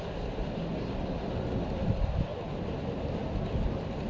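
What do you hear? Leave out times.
Wind buffeting the microphone outdoors on open water: a steady rushing noise, heaviest in the bass.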